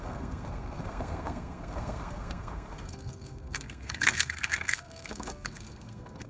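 A steady low rumble of car road noise heard from inside the cabin for about three seconds, then a bunch of keys jangling and clicking as a key is pushed into a lever-handle door lock and turned.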